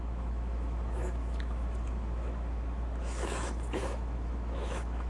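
A person slurping and eating a forkful of creamy pasta noodles, with a loud slurp about three and a half seconds in and a shorter one near the end. A few light clicks come earlier, over a steady low hum.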